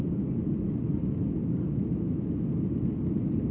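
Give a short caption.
Steady low roar of a jet airliner's cabin in cruise: engine and airflow noise heard from inside the cabin, even and unchanging throughout.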